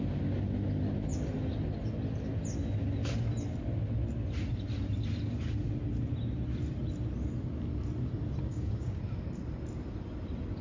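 Outdoor ambience: a steady low rumble with short, high bird chirps repeating over it, and a few faint clicks about three to five seconds in.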